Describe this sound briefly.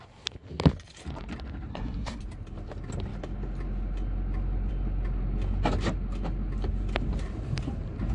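Duramax diesel V8 of a 2002 Chevrolet Silverado pickup heard from inside the cab on a test drive.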